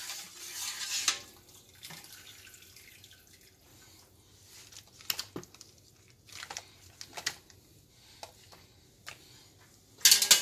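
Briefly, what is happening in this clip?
Metal skimmer and wire strainer clattering and scraping against the boil pot and a foil pan as boiled crab, lobster, corn and potatoes are scooped out and dropped in, with water splashing and dripping.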